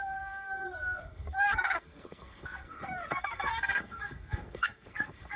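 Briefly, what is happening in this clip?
Domestic turkeys calling.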